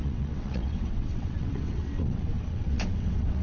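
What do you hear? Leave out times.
Fly-tying tools handled at a vise while a hackle feather is wrapped along the hook: scattered faint clicks and taps.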